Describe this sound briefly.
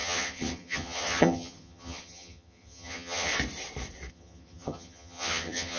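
Bread dough being kneaded by hand in a stainless steel mixing bowl: irregular rubbing and scraping strokes of hands and dough against the metal, with a few sharper knocks as the dough is pressed and turned.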